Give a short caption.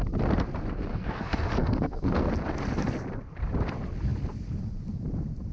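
Wind buffeting an action-camera microphone as a snowboard rides through deep powder snow.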